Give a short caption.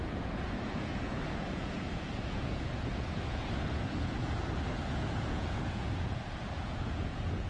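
Ocean surf breaking close by and foam washing up the sand, a continuous wash with slow swells as each wave comes in. Wind buffets the microphone with a low rumble.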